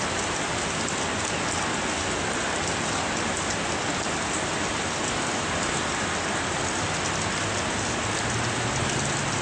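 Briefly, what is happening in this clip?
Heavy, steady rain hissing down, with many small drop ticks.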